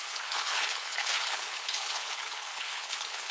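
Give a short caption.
Chicken wings sizzling and crackling in a frying pan as their sweet soy glaze boils down and thickens, with chopsticks turning the wings.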